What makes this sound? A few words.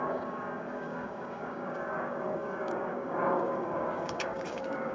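engine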